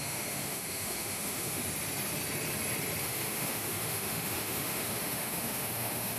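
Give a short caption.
Light turbine helicopter running on the ground with its main rotor turning, a steady loud rotor and engine noise with a high turbine whine.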